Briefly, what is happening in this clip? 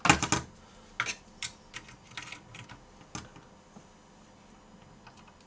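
Irregular small clicks and taps of metal tools and fingers against a circuit board and rubber work mat.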